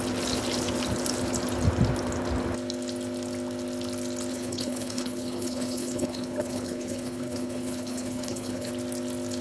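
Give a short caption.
Samosas deep-frying in hot oil in a karahi.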